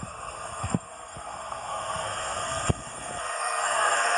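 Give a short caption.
Model railway locomotive running along the track: a steady running noise from motor and wheels on the rails.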